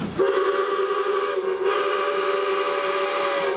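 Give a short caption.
Steam locomotive working toward the listener with exhaust chuffing.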